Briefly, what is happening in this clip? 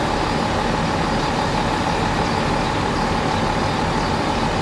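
Class 158 diesel railcar standing at the platform with its diesel engines idling steadily.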